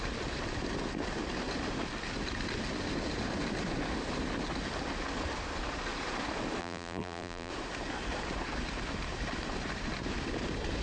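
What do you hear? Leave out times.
Wind rushing over the microphone and skis running over hard groomed snow during a downhill run.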